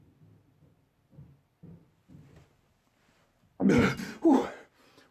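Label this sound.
cough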